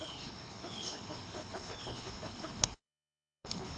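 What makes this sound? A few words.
chicken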